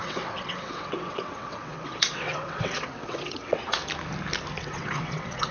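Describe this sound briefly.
Close-up eating sounds: chewing and biting through chicken wings and curried rice eaten by hand, with many short wet clicks and smacks scattered through.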